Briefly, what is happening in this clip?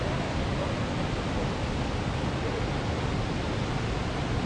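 Bomburu Ella waterfall in heavy flow: a steady, even rush of falling water.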